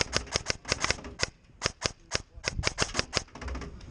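Airsoft electric rifle (ARES Amoeba fitted with a dual sector gear) firing rapid strings of sharp shots, about six or seven a second, with a pause of about a second in the middle before a second string.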